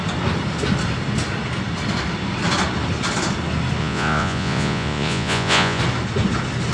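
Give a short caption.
Container flat wagons of a freight train rolling past close by: a steady rumble of wheels on rail.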